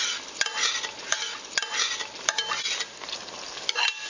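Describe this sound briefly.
Onions and tomato purée frying in hot oil, sizzling and crackling, while a wooden spoon stirs and scrapes them in the pot.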